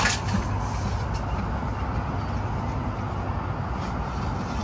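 A metal feeder drum being handled: a sharp knock right at the start and a weaker one about a second later, over a steady low rumble.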